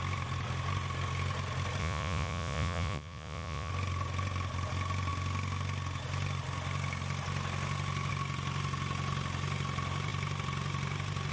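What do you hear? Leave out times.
Yamaha XJ600S Diversion's air-cooled inline-four engine idling steadily.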